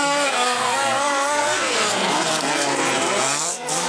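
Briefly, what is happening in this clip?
Several quarter-scale RC race cars' small two-stroke gas engines running flat out together, their pitches rising and falling and crossing as the cars throttle off and on through the turns and pass by.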